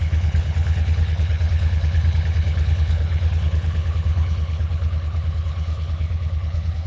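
Suzuki DL1000 V-Strom's 996 cc 90-degree V-twin engine idling steadily, with an even low pulsing beat.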